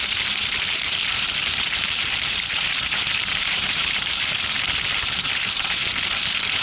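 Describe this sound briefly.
Steady rush of wind over the microphone of a camera mounted on a moving motorcycle at highway speed, with a low rumble of road and engine noise underneath.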